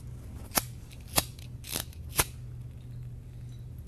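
A handheld cigarette lighter struck four times, sharp clicks a little over half a second apart, over a low steady hum.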